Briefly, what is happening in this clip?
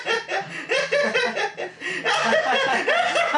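Two men laughing out loud in quick repeated bursts.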